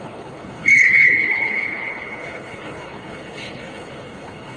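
Referee's whistle blown once, about half a second in: a short, loud, steady high blast that echoes around the ice arena as it dies away.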